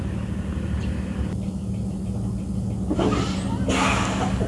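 Truck engine idling steadily, a low hum. A brief rush of noise comes about three seconds in.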